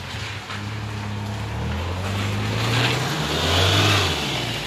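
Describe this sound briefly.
Engine of another motor vehicle running nearby.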